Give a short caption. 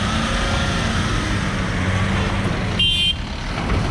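Steady low rumble of vehicle engines.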